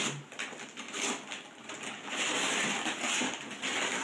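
Wrapping paper being torn and rustled off a gift box by hand, in a run of crackling rips, the loudest about three seconds in.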